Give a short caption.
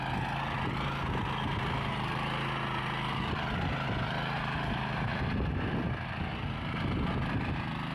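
Small engine of a walk-behind rotary tiller running steadily as its tines churn through weedy soil.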